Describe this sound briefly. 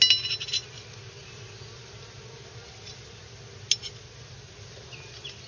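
Honeybees buzzing steadily around an opened hive. A few sharp metallic clinks.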